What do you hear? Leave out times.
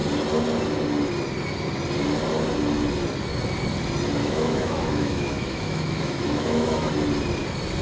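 Race-prepared BMW Z4's engine idling.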